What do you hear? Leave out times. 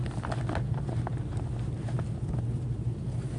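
Rustling and scattered soft clicks of gloved hands rummaging in a cloth bag to draw out a card, over a steady low electrical hum.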